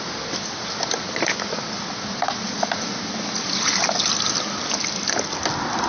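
Handling noises at a carp unhooking cradle: scattered clicks, knocks and the rustle of a plastic packet, with the sharpest clack about two and a half seconds in.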